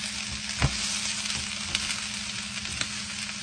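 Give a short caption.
Chopped cabbage and onions frying in hot olive oil in a skillet, a steady sizzling hiss as they are tossed and stirred, with scattered knocks of the utensil against the pan.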